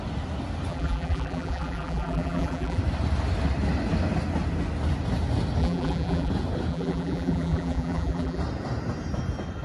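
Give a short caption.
Freight train of loaded flatcars rolling past, with a steady rumble of steel wheels on the rails.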